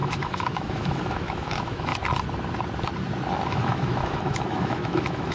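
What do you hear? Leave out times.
Street traffic noise: a motor vehicle's engine runs steadily under a constant hiss, with many small clicks and knocks from handling.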